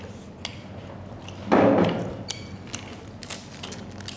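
Tableware noises at a meal: a few light clicks and one short ringing clink of dishes, with a single dull thump about two seconds in, the loudest sound.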